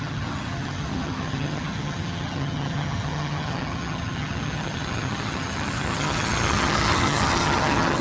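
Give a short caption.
Road traffic: low, steady engine rumble.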